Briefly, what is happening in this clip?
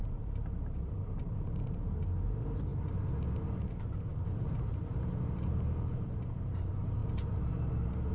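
Peterbilt semi truck's diesel engine and road noise heard from inside the cab while driving, a steady low drone that shifts a few times as the engine speed changes.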